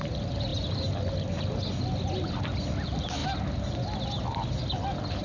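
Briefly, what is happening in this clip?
Flock of water birds calling.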